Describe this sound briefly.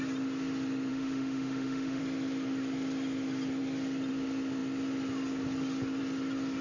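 Motorboat engine running with a steady, even drone.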